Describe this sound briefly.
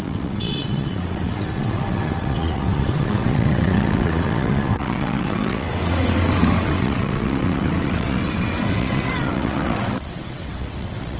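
Street traffic.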